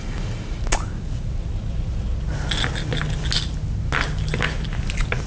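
Lino cutter blade cutting into a soft rubber block-printing plate: faint crunching and scraping with scattered sharp clicks, the strongest about half a second in.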